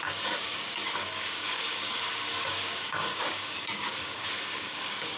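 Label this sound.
frying onions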